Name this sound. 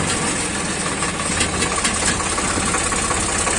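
tractor engine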